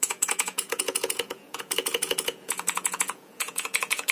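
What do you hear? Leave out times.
Typing on a Motospeed CK61 60% mechanical keyboard with clicky blue switches: runs of rapid key clicks broken by a few short pauses.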